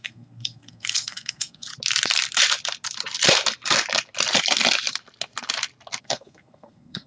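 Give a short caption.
Trading-card pack being torn open and its wrapper crinkled, with cards handled, in several bursts of rustling separated by quiet gaps.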